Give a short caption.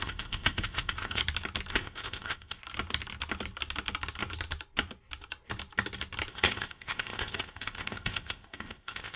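Continuous fast typing on a Ducky Year of the Rat mechanical keyboard fitted with stock Cherry MX Black linear switches: a dense run of key clacks.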